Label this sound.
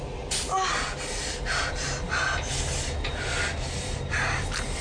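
breathing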